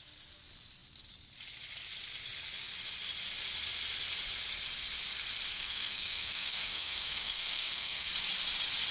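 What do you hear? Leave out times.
Steady high hissing noise.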